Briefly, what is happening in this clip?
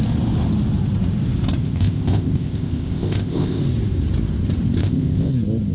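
A dense column of motorcycles (sport bikes, cruisers and scooters) riding slowly past in a mass ride-out. Many engines make a steady low rumble, with individual bikes revving up and down as they pass.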